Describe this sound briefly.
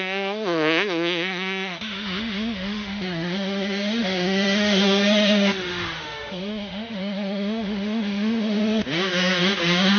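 Varner-built KTM 150 two-stroke motocross engine with an FMF pipe and silencer being ridden hard. Its pitch repeatedly climbs as it revs out and falls back off the throttle.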